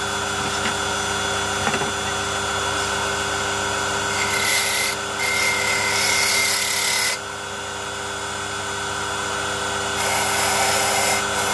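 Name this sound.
power tool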